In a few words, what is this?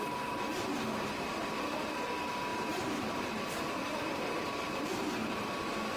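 paper straw machine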